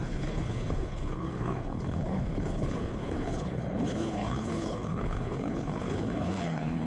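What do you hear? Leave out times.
KTM two-stroke dirt bike engine heard from on board, revving up and down repeatedly as the rider works the throttle through the race course, over a steady rumble of wheels and wind.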